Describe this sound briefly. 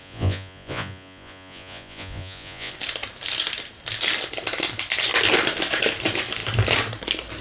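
A baseball card pack's wrapper being torn open and crinkled by hand. Light scattered rustles come first.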